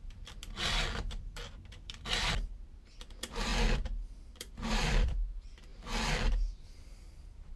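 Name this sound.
chain file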